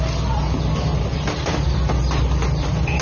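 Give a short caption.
Light clicks and rustles of hands working nylon fishing line close to the microphone, over a steady low background rumble.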